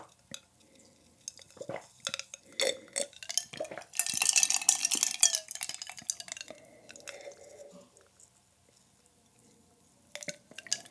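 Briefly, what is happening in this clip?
Close-miked drinking from a cup: repeated gulps and swallow clicks.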